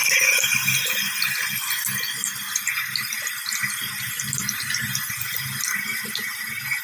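Tap water running over a paintbrush's bristles into a ceramic sink basin, a steady splashing with small drips and ticks, rinsing off dried oil paint loosened by an oil-soap soak. It is louder in the first second, then settles to a quieter steady flow.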